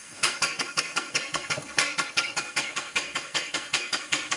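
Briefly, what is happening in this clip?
Small vertical steam engine running on compressed air: a fast, even beat of exhaust puffs over a hiss.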